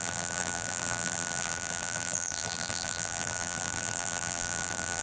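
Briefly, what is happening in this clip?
Steady, high-pitched insect chorus trilling without a break, with a bird giving a few short descending calls.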